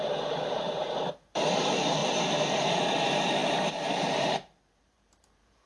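Steady rushing noise from a shoreline video playing through computer speakers, with no voice. It drops out for a moment about a second in, comes back louder, and cuts off suddenly about four and a half seconds in as the clip ends.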